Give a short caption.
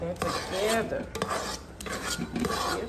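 A spoon stirring and scraping a thick, browning milk-candy mixture against the sides and bottom of a metal cooking pot, in quick, uneven rasping strokes. The mixture is at the stage where it thickens and changes colour.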